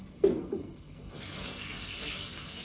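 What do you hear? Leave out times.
Eating sounds from a person biting into crispy fried fish.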